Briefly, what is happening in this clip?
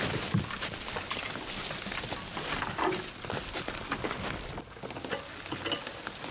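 Electric trike towing a bicycle caravan rolling over a leaf-strewn forest track: tyres rustling and crackling through dry leaves and the rig rattling.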